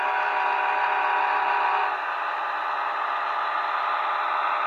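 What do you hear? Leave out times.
Sound decoder in an HO scale Walthers Mainline SD70AcE model locomotive sounding its horn in the grade-crossing pattern: long, long, short, long.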